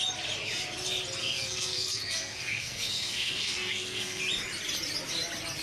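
Many caged birds chirping and twittering together, short high calls overlapping one another.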